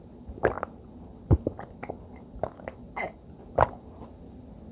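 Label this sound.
swallowing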